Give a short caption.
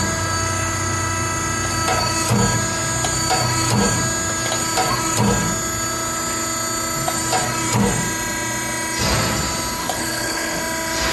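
A Haeger 618 hardware insertion press idling under power, its drive unit humming steadily with several fixed tones.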